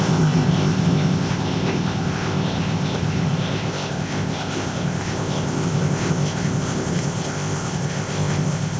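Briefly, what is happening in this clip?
Desna-Polesye combine harvester running steadily while its unloading auger pours flax seed into a truck bed: a constant, even machine drone.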